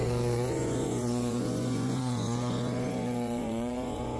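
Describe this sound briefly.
Two-stroke chainsaw running at high revs on a large log, its engine note dipping briefly several times as it takes load.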